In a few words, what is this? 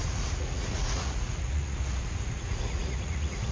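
breathing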